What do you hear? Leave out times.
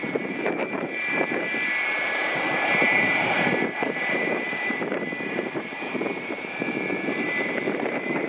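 McDonnell Douglas MD-83's two tail-mounted Pratt & Whitney JT8D-219 turbofans running at taxi power.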